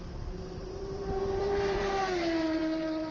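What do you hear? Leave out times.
Suzuki GSX-S750's inline-four engine at high revs.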